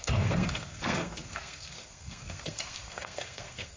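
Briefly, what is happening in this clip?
Oil palm fruit bunches being tossed up onto a truck's load.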